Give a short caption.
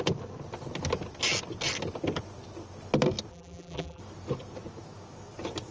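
Hands working the plastic dash trim of a 1992 GMC 3500 loose: scattered clicks, knocks and rattles of plastic panels and small tools.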